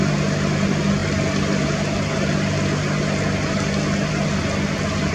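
Steady rushing of a shallow stream's water, with a steady low hum underneath.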